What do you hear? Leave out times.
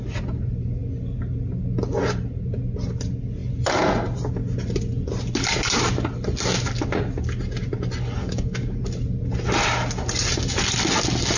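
A cardboard retail box being opened by hand.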